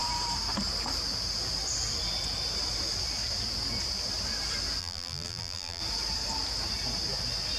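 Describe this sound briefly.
Steady high-pitched drone of insects.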